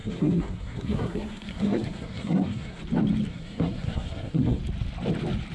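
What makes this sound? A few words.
boat hull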